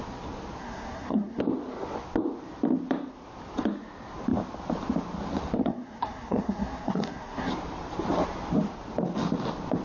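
Motorcycle saddlebag being pushed and shifted against its metal mounting brackets, making a series of irregular knocks and clunks from about one and a half seconds in, as it is worked into line with the mounts.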